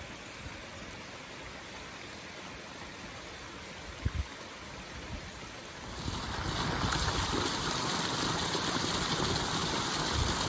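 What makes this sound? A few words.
creek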